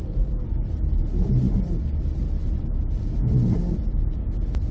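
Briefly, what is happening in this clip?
Inside a car cabin on wet roads: a steady low road and engine rumble.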